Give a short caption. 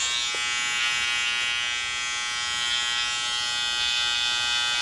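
Electric hair trimmer buzzing steadily as it shaves away neck hair below the hairline, growing briefly louder a few times as the blade passes over the hair.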